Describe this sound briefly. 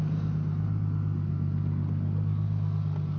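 Mk4 Toyota Supra's single-turbo straight-six idling steadily.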